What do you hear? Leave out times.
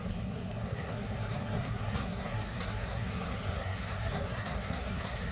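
Diesel engine of a Hitachi ZX210 amphibious excavator running steadily as the machine drives its pontoon tracks up a riverbank.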